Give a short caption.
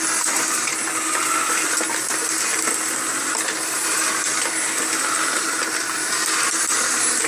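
Robot vacuum cleaner running, a steady motor whir with a high whine, broken by frequent short clicks and knocks.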